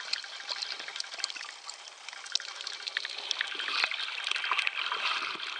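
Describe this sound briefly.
Water heard through a submerged camera: a steady muffled hiss with many small crackles and bubble sounds.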